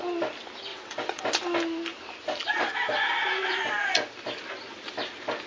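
A rooster crowing once, a long call of about a second and a half starting about two and a half seconds in, over scattered small clicks and smacks of eating with the hands.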